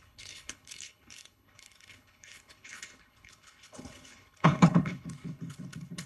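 Small screwdriver turning and tightening the terminal screws on a plastic thermostat wiring backplate: a run of light, irregular clicks and scrapes. About four and a half seconds in comes a louder knock, then a low, fast rattle as the wired plate is handled.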